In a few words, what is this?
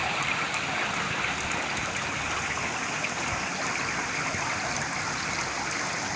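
rain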